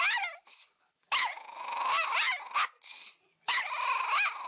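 Dog giving three long, harsh, wavering bark-growls in a row, its way of protesting and talking back.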